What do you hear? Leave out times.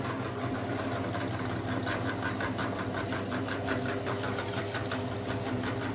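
Belt-driven meat grinder running steadily, its motor and auger giving a constant mechanical hum with a fast, even rattle while it grinds jelly.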